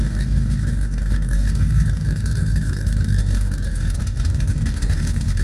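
An engine running steadily at idle, a low, even hum.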